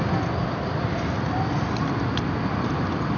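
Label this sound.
ambient noise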